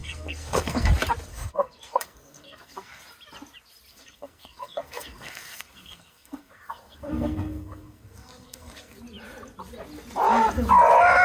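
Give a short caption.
Domestic chickens clucking in short, scattered calls.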